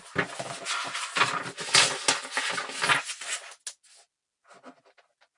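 Ballpoint pen writing on paper: a run of close, scratchy strokes for nearly four seconds, then a pause and a few short separate strokes near the end.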